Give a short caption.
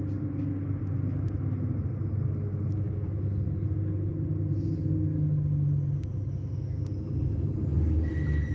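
Bombardier Flexity Outlook tram standing at a stop, giving off a steady low electrical hum with a slowly wavering mid-pitched tone.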